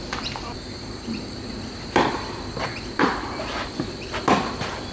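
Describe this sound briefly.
Tennis racket strikes on the ball during serves and rallies.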